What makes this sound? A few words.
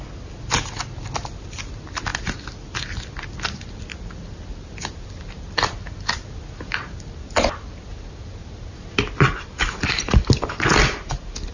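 clay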